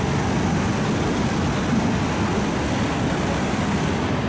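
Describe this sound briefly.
E6-series Komachi Shinkansen coupled to an E5-series set passing through a station at high speed without stopping.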